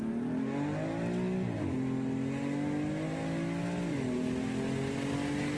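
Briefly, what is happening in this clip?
Car engine heard from inside the cabin, pulling up through the gears: its pitch climbs, drops back at each shift and holds steady while cruising.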